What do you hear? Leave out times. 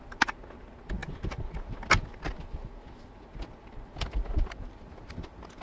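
Cutters snipping through the thin 3D-printed plastic sections that join three printed parts.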